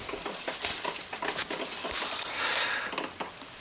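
A cat's fur brushing and rubbing against the camera, close to the microphone: soft rustling with irregular light clicks and taps, a little louder about two and a half seconds in.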